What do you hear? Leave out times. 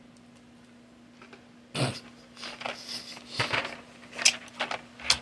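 Small candies rattling and clicking in a cardboard candy box as it is handled and shaken: a few separate taps early on.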